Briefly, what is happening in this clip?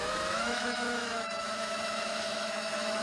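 Eachine Wizard X220 racing quadcopter in flight, its four brushless motors and propellers whining steadily. The pitch swells and sags smoothly several times as the throttle changes.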